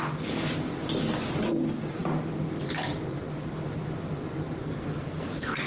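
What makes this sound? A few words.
watering can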